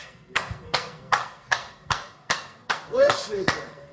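Hand clapping at a steady beat, about ten claps at roughly two and a half a second. A short vocal exclamation comes near the end.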